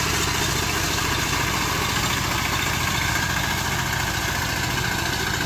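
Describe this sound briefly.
Two-wheel power tiller's single-cylinder diesel engine running steadily as the tiller is driven across a wet field.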